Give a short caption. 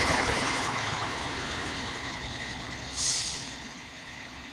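Passenger train departing and passing close by.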